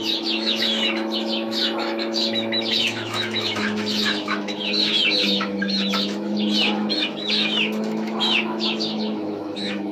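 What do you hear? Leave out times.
Young chickens roosting on a perch: a steady stream of short, high chirps and peeps.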